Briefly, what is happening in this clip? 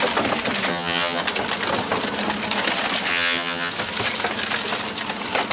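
Industrial shaft shredder tearing apart a car body: continuous crunching and crackling of metal over the steady hum of the machine.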